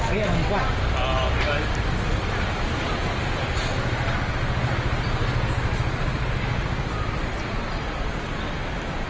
ZhongShan N.Rd.Taipei - Walking in the street
Walking in the street, Traffic Sound, Through a variety of different shops, Binaural recordings, Zoom H4n+ Soundman OKM II
Taipei City, Taiwan, February 2014